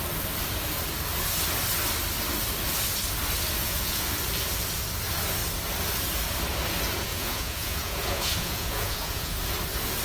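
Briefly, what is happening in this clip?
Garden hose spray nozzle jetting water against a boat hull, a steady hiss of spray and splashing as the cleaner is rinsed off.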